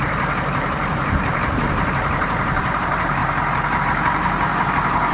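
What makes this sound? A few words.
diesel engine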